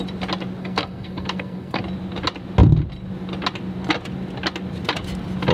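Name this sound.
car jack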